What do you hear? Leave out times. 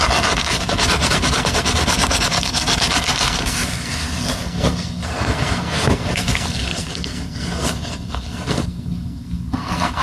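Bristle brush scrubbing lathered cleaner over a moldy leather loafer: a continuous rough rubbing in spells of quick strokes with short pauses.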